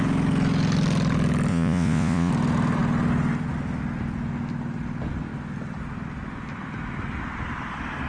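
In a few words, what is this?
car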